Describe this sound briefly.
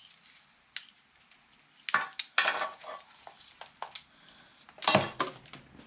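Metal tools and parts being handled, clinking and clattering in a few short bursts.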